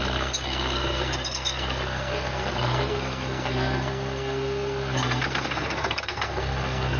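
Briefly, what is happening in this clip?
Small crawler bulldozer's diesel engine running steadily under working load, with scattered clanks and rattles.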